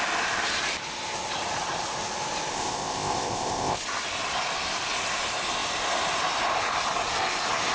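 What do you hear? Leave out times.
Plasma torch of a portable CNC cutting machine cutting steel plate: a loud, steady hiss of the arc.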